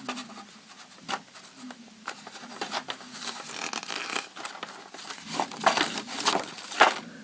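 A folded paper instruction sheet being handled and unfolded, rustling and crinkling, with a few sharper crackles toward the end.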